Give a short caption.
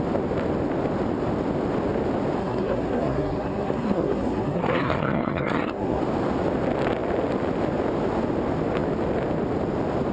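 Wind rushing over an FPV model aeroplane as it glides.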